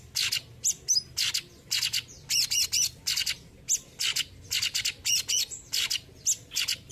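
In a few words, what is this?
leafbird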